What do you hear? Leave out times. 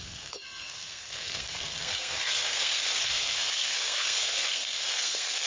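Thick spice paste sizzling in an aluminium kadai as a metal spatula stirs and scrapes it while the masala is being fried down.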